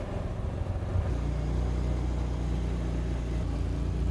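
Boat motor running as the boat moves across the water. The engine note changes about a second in, then holds steady.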